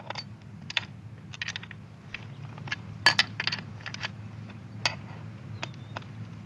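Irregular metallic clicks and clinks of a skateboard's wheels and trucks being handled and adjusted by hand, with a cluster of louder clinks about halfway through, over a steady low hum.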